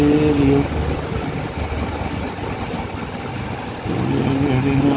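Car engine idling steadily, with a voice heard briefly over it at the start and again near the end.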